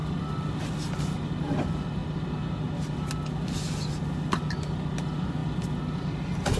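Steady low hum of a vehicle heard inside its cab, with a couple of short sharp clicks, one about three-quarters of the way through and one near the end.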